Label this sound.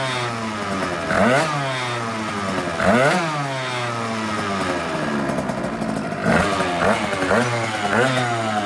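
scooter engine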